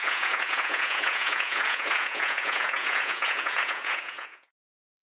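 Small audience applauding steadily, cutting off abruptly about four and a half seconds in.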